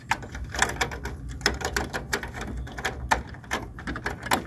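Irregular clicks and taps of a small plastic piece being handled and pressed into place inside a photocopier's open side door, over a low steady hum.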